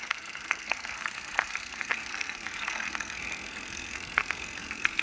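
Bicycle rolling along a trail: steady tyre noise with scattered sharp clicks and rattles from the bike over the rough surface.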